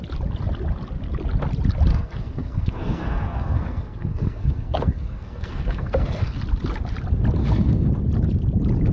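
Wind buffeting the microphone as a low, steady rumble, with water splashing and slapping against a kayak's hull on choppy sea.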